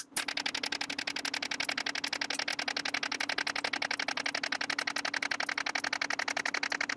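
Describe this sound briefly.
TIG welding arc on steel.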